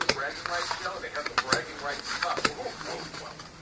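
Yu-Gi-Oh trading cards being shuffled through by hand one at a time, the card stock giving light irregular clicks and snaps as each card is slid off the stack.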